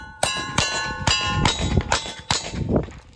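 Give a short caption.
Single-action revolver shots fired in quick succession at steel targets.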